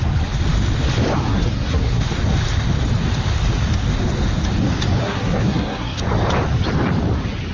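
Wind buffeting the microphone as a steady low rumble, over the rush and splash of water spraying along the hulls of a Hobie Cat catamaran sailing at about 20 km/h.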